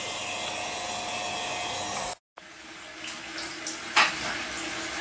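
Electric nail drill running on a fingernail, a steady whir with a faint steady hum, cut off suddenly after about two seconds. Then quieter room noise with a single brief knock near the end.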